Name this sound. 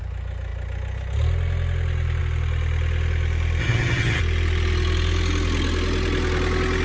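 tractor engine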